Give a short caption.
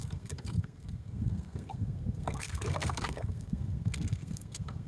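Wind buffeting the microphone in gusts over a sit-on-top plastic kayak on choppy water. Water slaps and laps against the hull, with scattered knocks and clicks throughout.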